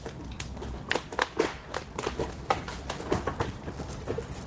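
A dead standing pine pole being shaken and pushed by hand: dry wood and branches creak, crack and rattle, with feet scuffing in dry leaf litter, in a quick irregular run of sharp cracks and rustles. The trunk does not break.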